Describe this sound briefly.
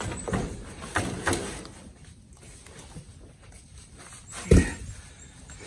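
Oak firewood blocks knocking and thudding on a pickup truck's bed as they are hooked and dragged to the tailgate with a Fiskars hookaroon. There are about nine separate knocks at uneven intervals.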